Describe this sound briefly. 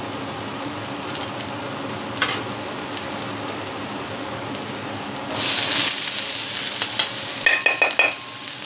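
Vegetable oil and mixed vegetables sizzling on a hot flat-top griddle: a steady sizzle that surges louder several times as food hits the hot steel.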